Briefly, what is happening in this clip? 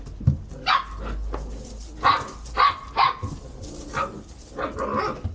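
Dutch Shepherd puppies barking and yipping in short, sharp bursts while play-fighting to guard a cardboard box.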